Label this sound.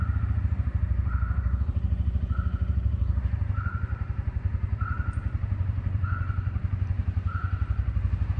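motorcycle engine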